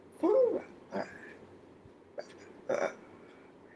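A woman's short wordless vocal sounds, three brief bursts. The loudest comes about half a second in, with a pitch that bends up and down. There is a small tick between the bursts.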